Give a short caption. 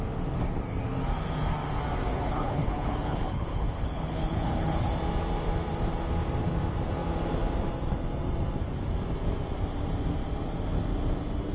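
Motorcycle engine at speed under heavy wind noise.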